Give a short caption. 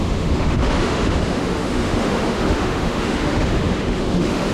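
Small waves washing onto a sandy beach, a steady surf hiss mixed with wind buffeting the microphone.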